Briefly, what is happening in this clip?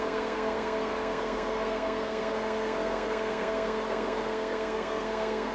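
Steady low-level electrical hum with a few constant tones: workshop room tone.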